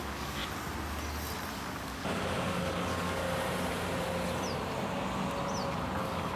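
Outdoor ambience: a steady background rush with a low rumble, a faint steady hum joining about two seconds in as it gets a little louder, and three or four short, falling bird chirps.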